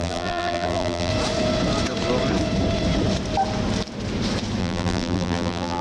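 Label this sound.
electric train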